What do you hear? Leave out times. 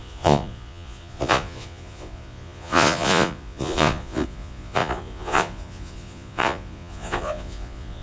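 Miniature wooden dollhouse furniture being handled and set down on a hard surface: light wooden knocks and clicks at irregular intervals, some in quick clusters.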